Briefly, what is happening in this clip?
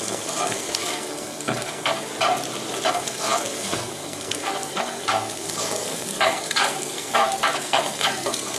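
Cooked rice and scrambled egg frying in butter in a nonstick pan, a steady sizzle. Over it, a slotted spatula scrapes and taps against the pan in runs of quick strokes as the rice is broken up and stirred in.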